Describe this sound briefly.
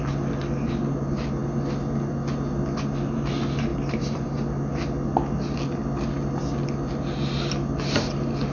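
A person chewing a mouthful with cracked peppercorns: irregular wet mouth clicks and small crunches, over a steady low hum.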